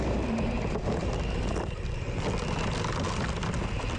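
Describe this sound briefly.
Onboard sound of a radio-controlled rally car driving fast over dirt: a steady, dense rumble of the car's drive and tyres with wind on the camera microphone.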